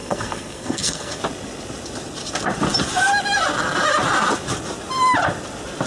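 Scattered small knocks, clicks and rustling of a pot and a bag being handled and packed away, with two short squeaks, one about two and a half seconds in and one about five seconds in.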